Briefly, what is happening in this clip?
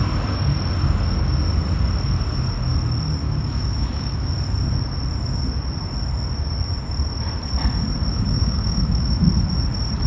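Insects trilling in one steady, high-pitched note.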